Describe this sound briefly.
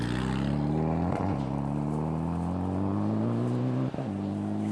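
Rally cars at full speed on a gravel stage. The engines rev hard and change gear, with gravel spraying.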